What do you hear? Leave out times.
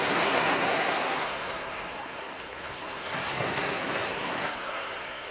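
Waves washing onto a sandy shore in three swells.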